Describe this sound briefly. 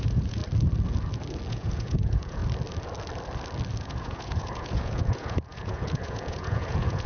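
Gusty wind buffeting the microphone over a steady hiss of storm rain and wind.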